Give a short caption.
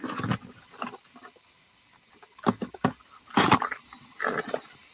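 Handling noise from crab hunting by hand: several short bursts of rustling and scraping as hands work through leaf litter and soil at a burrow and handle a plastic container.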